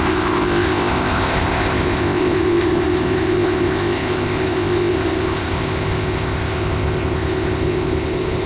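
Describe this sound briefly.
John Deere S660 combine's diesel engine running steadily, a continuous drone with a humming tone.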